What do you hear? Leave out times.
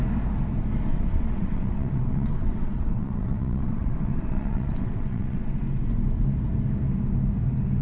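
Road and engine noise heard inside a moving car's cabin, a steady low rumble as it drives off the motorway and along the service-area slip road.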